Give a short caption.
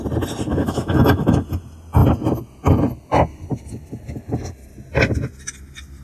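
Old vise's iron parts handled and set down on a metal workbench.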